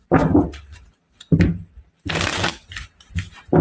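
A tarot deck being shuffled by hand, in about five short bursts of card noise, the longest and hissiest a little past halfway.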